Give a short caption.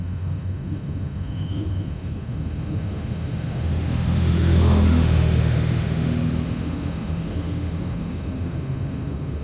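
A steady high-pitched drone of insects, such as crickets or cicadas, runs under the low hum of engines.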